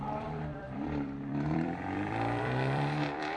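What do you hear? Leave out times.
A car engine accelerating away.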